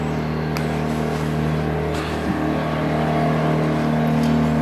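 Speedboat engine running at a steady drone, growing slightly louder in the second half.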